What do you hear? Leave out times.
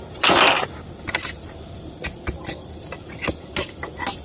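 Sharp, irregular knocks and chops of bamboo being cut with a machete and handled, some loud, some light.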